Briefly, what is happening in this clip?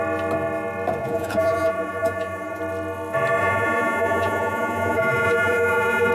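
Grandfather clock's Hermle triple-chime movement with its hammers striking the chime rods.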